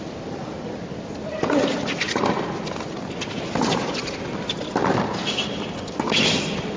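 Tennis rally on a hard court: sharp racket strikes on the ball, starting with the serve about a second in and then about one every second and a half, five in all, over a low steady crowd hum.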